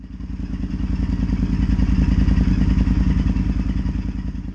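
Honda Varadero 1000's V-twin engine idling with a steady, even pulse, running to warm the oil so it drains freely. The sound fades in over the first second.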